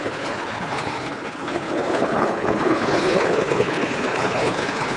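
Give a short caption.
Bachmann HO scale Origin James model locomotive running along the layout track: a quiet, steady running noise of its electric motor and wheels on the rails, with a few light clicks.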